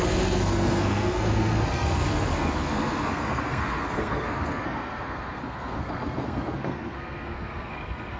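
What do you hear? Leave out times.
Road traffic passing through a street-level rail crossing.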